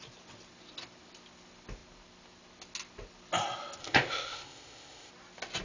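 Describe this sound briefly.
Scattered short rustling noises and small sharp clicks and knocks, over a faint steady low hum.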